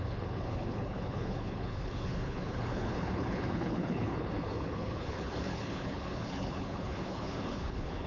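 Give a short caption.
A CSX intermodal train's lead GE diesel locomotives (ET44AH and ES40DC) approaching and passing.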